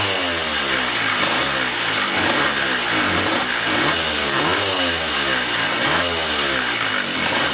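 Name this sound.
kart engine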